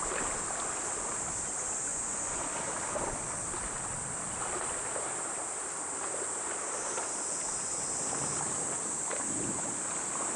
Stones statues of fox and mysterious scenery.
Marantz PMD661MKII recorder with microphone ST M/S AKG Blue line CK 94 and Sennheiser mkh 416 p48
中国地方, 日本, 30 July